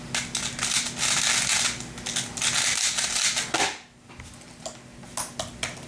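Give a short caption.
A 3x3 speedcube being turned fast by hand: rapid runs of clicking, clacking plastic as the layers snap round.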